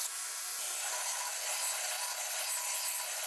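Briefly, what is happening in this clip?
Belt grinder grinding a steel knife blade.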